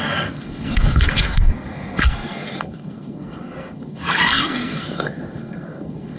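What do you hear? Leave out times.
Spinning rod and reel handled in a plastic kayak.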